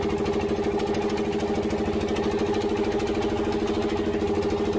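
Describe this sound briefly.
Tianli 1115 single-cylinder diesel inboard engine running loud and steady, driving a small wooden boat under way at sea.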